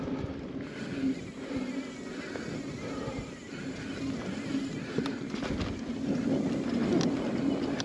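Mountain bike rolling fast over a dirt and leaf-litter singletrack: the tyres run steadily on the ground while the chain and frame give short clicks and rattles over bumps.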